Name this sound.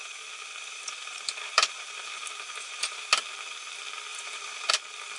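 fork whisking eggs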